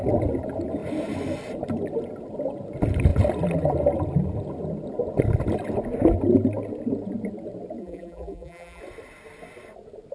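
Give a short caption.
Scuba breathing heard underwater.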